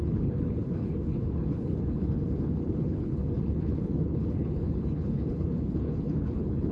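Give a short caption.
Steady, low cabin roar of an Airbus A320-216 in flight: its CFM56 turbofans and the airflow over the fuselage, heard from inside the cabin behind the wing.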